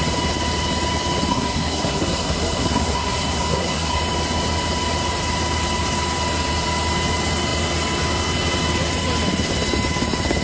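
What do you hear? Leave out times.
Helicopter heard from inside its cabin: a steady, loud rotor and engine noise with a high whine that holds one pitch throughout.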